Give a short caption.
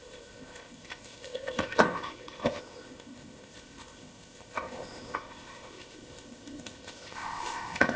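Food sizzling on skewers over hot charcoal.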